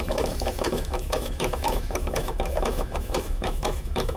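Screwdriver turning the screw that holds the plastic handle onto a Mansfield wall hydrant, making a run of irregular light clicks, a few a second.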